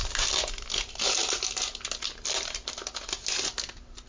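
Foil wrapper of a Pokémon booster pack crinkling and tearing as it is opened and the cards are pulled out. The rustling is densest in the first two and a half seconds, then thins to a few light crackles and fades out near the end.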